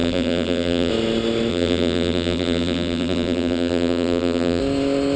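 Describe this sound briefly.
Triumph Daytona 675's inline three-cylinder engine heard from the rider's seat.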